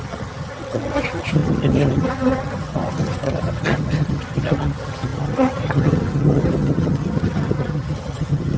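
Honeybees buzzing in a wavering hum around an open hive, dozens of them in flight. A few sharp knocks of a metal hive tool against the wooden frames cut through, the loudest about five and a half seconds in.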